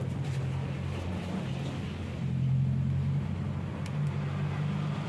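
An engine running steadily, its pitch shifting slightly up and down a few times, with a few faint clicks over it.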